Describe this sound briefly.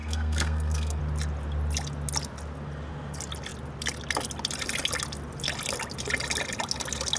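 Liquid bleach pouring from a plastic gallon jug into a plastic bucket of CDs, glugging and splashing onto the discs.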